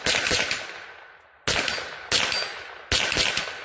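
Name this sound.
rifle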